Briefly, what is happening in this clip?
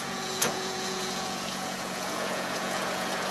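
Tractor engine running steadily while a Kobashi harrow churns water and mud in a flooded paddy for puddling, the churning giving a loud, even hiss like rain.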